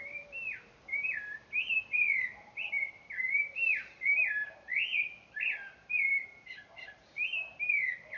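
Rufous-bellied thrush (sabiá) singing: a continuous run of short, fluty whistled phrases, each sliding up or down in pitch, about two a second.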